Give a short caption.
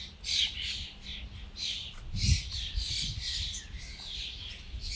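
Swifts screaming: shrill, high calls in quick succession throughout, with a few dull low thumps now and then.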